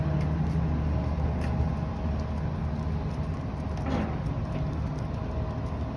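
Steady low rumble of city street traffic, with a vehicle engine running nearby.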